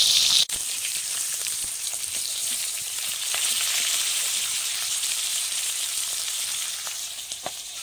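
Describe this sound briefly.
Fish pieces sizzling as they fry in hot oil in an iron kadai, with a few clicks of a steel spatula turning them.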